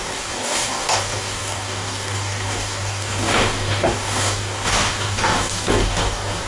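Liquid bubbling and spitting in a lidded pan of food steaming on the hob, growing louder and more agitated in the second half. A click about a second in is followed by a steady low hum.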